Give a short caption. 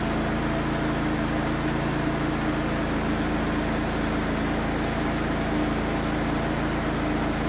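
Woodmizer LT15 band sawmill running steadily, its engine under load as the band blade cuts through a pine log, described as cutting like butter.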